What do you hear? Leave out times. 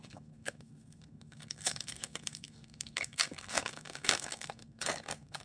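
A foil trading-card pack being torn open.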